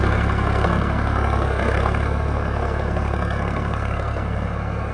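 Sonalika DI 745 tractor's diesel engine running steadily under load as it pulls a disc plough through the soil, the sound easing slightly as the tractor moves away.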